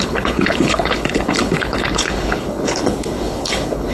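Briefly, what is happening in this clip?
A person chewing crunchy food close to the microphone.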